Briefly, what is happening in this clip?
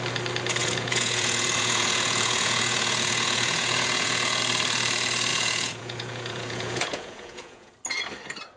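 Wood lathe running with a gouge cutting into the spinning maple blank, a loud steady hiss of cutting over the motor hum.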